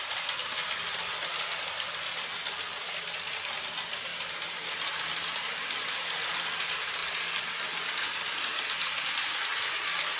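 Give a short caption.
KATO N-scale model train, an EF65 electric locomotive model hauling 14-series coaches, running on the layout's track: a steady whirring with fine, rapid clicking of the wheels over the rails.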